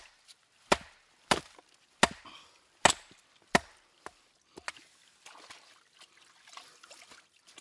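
Hammer striking a rounded rock, six sharp blows about two-thirds of a second apart, then a few lighter knocks: the rock is being broken open to look for a fossil inside.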